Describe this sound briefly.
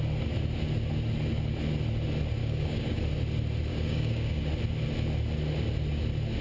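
Piper Seneca II twin-engine piston aircraft heard from inside the cockpit while landing: a steady drone of both engines and propellers.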